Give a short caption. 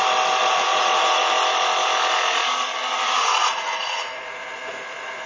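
Electric tile cutter grinding through a tile: a steady, gritty, high-pitched whine.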